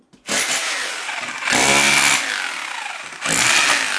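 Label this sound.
hand saw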